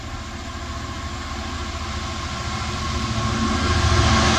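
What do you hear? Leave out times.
A Class 66 diesel freight locomotive approaches and runs past.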